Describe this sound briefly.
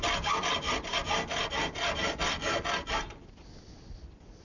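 Hacksaw cutting a ring off thin-wall 1-inch copper pipe clamped in a vise, in quick, even back-and-forth strokes.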